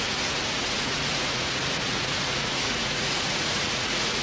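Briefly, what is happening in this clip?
Steady, even static hiss with a faint low hum underneath, unchanging throughout.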